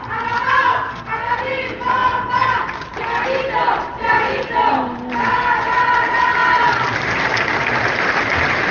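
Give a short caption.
Large audience clapping in a hall.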